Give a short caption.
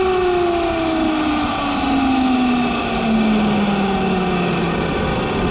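Traxxas Slash BL-2S RC truck's brushless motor and drivetrain whining over tyre and road noise, heard from on board the truck.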